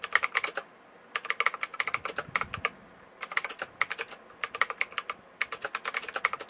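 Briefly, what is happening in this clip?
Typing on a Redragon K555 Indrah mechanical keyboard with off-brand switches.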